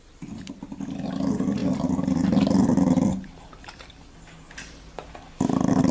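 A dog growling low while guarding food from a cat. One long growl swells over about three seconds, and a second begins near the end.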